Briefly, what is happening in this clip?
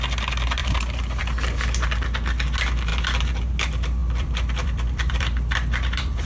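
Plastic two-part epoxy package and mixing tray being handled and stirred.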